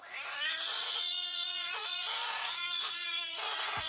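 Budgett's frog giving its defensive scream when poked: a loud, long wailing cry that sounds like a cat yowling, starting just after the finger touches it and running on without a pause.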